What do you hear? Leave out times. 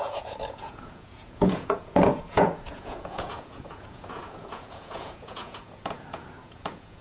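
Hands rubbing and scratching against a thin plywood model boat cabin as its parts are pressed onto the frames.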